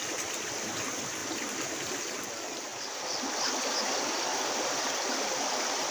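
Shallow river water running over rocks into a pool: a steady rush, a little louder from about two and a half seconds in.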